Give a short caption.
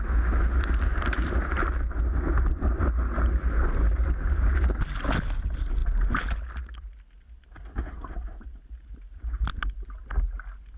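Wind buffeting and water rushing over a surfboard-mounted GoPro while riding a wave, a loud steady rumble.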